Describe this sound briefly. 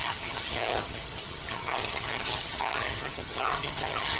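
A dog panting faintly in short, irregular breaths during rough play.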